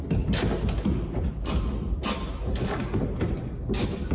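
A hand tool unscrewing a screw from a car's front wheel-arch liner: a series of short clicks and scrapes at irregular intervals, with the sharpest ones near the middle and near the end.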